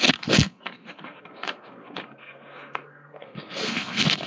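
Handling noise from the recording phone being moved about: two sharp knocks about half a second in, light scratching, then rustling and scraping near the end.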